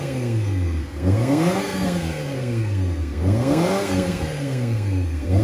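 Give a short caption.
Nissan X-Trail's four-cylinder engine heard through an aftermarket cat-back exhaust with quad tips, revved at standstill in repeated blips.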